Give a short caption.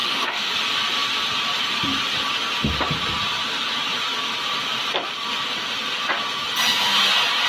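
Sawmill band saw running steadily with a loud hiss.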